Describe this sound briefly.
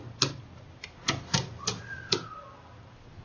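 Small magnetic balls snapping together with sharp clicks, irregularly spaced. Some clicks come singly and some in quick runs of several.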